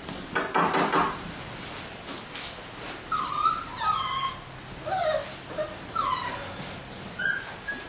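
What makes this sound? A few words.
puppy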